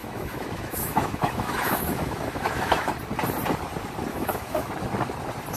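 Passenger train running along the track, heard through an open carriage window: a steady rumble of the wheels with irregular clacks and knocks over the rail joints.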